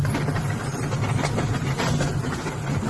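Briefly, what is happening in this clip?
A small rail trolley running along its track, a steady low rumble with rattling clicks.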